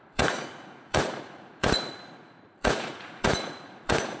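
Galil ACE rifle in 5.56 with a VG6 Gamma muzzle brake, firing six semi-automatic shots at an uneven pace of about one shot every 0.6 to 1 second. Each shot trails off in a short echo.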